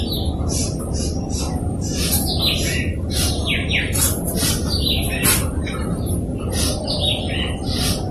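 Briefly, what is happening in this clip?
Small birds chirping.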